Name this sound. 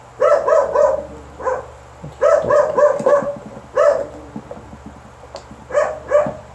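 dog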